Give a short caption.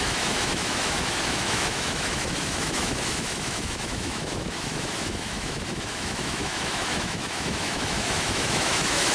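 Heavy surf breaking and churning along the shore, with strong wind buffeting the microphone.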